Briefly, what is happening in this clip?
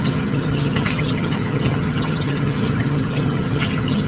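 Kitchen faucet running in a stainless steel sink, the water splashing over scallions rinsed under the stream, with small irregular splashes. A steady low hum runs underneath.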